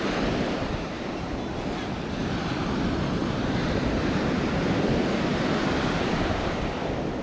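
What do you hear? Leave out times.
Ocean surf breaking and washing up the sand.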